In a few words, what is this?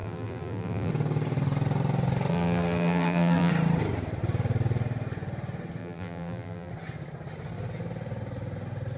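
vehicle engine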